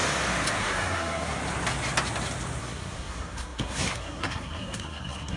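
Van running, heard from the cargo area beside its strapped-down water tank: a steady low rumble with a few sharp knocks and rattles, and a thin high whine that begins about two-thirds of the way through.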